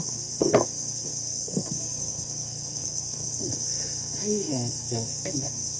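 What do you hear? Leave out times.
Insects droning in a continuous high, steady buzz.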